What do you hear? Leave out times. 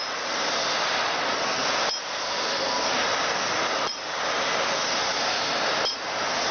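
Automatic wire buckle-forming machine running.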